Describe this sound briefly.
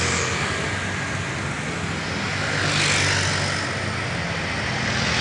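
Steady road traffic, mostly motorcycles with some cars and a minibus, passing one after another: a continuous low engine hum with each vehicle swelling and fading as it goes by. A brief lull comes late on before the traffic builds again.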